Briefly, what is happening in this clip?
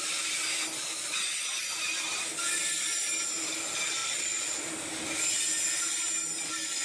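Loaded bauxite hopper wagons rolling steadily past: a loud, continuous rush of steel wheels on rail, with thin high-pitched squealing tones running through it.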